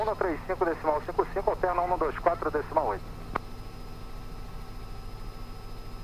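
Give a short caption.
Steady cabin drone of a Robinson R66 helicopter in cruise, its turboshaft engine and rotors running evenly with a faint steady whine.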